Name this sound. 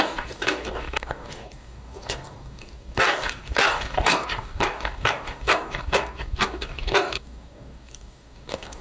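crunching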